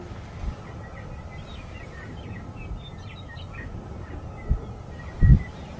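Birds calling in a quick scatter of short, high chirps, with two brief low thumps about four and a half seconds in, the second the loudest.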